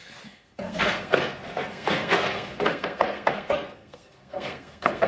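Wooden door pieces and clamps being handled and shifted into place: a dense run of scraping and clattering, then a few separate knocks near the end.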